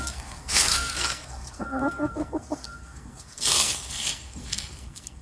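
Domestic chickens clucking, with a quick run of short clucks about halfway through. Two brief rustling noises come just before and after it.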